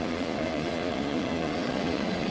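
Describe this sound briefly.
Autorack freight cars of a CSX manifest train rolling past, a steady, loud rumble of steel wheels on the rails.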